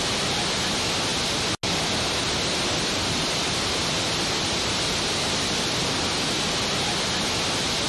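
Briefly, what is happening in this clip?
Large waterfall pouring into a river: a loud, steady rushing hiss of falling water.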